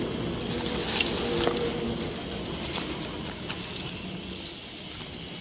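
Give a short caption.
Forest insects: a steady high buzz with a cricket-like chirp pulsing at an even, rapid rate, broken by a few sharp snaps.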